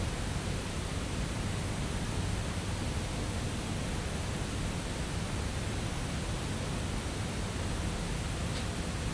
Soundscapes > Indoors
Subject : Recording the wooden floor from under it. Cats living there. Date YMD : 2025 October 31 early morning 06h16 Location : Albi 81000 Tarn Occitanie France. Hardware : Two DJI mic 3 set on the screws of the wooden beams in my basement. Set about 2m appart. Weather : Processing : Trimmed and normalised in Audacity. Notes : There's a vent/opening to the basement, you can hear cars from that way and binmen towards the end. No insulation, there's only the wooden planks between the mic and the other room.